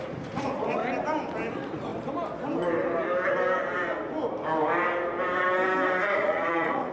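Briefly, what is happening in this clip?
A roped calf bawling in a series of four long, wavering cries while it is flanked and tied down.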